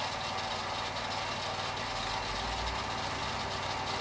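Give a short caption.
Lucas portable sawmill's engine idling steadily.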